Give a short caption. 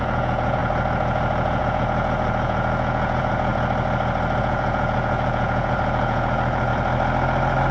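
Diesel engine of a 2001 Peterbilt 379 truck tractor idling steadily, its pitch shifting slightly a few times.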